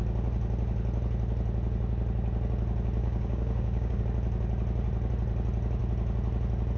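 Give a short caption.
Harley-Davidson Milwaukee-Eight 117 V-twin idling steadily through freshly fitted TAB Performance 2.25-inch louvered slip-on mufflers with medium baffles.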